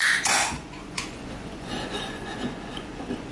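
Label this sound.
tableware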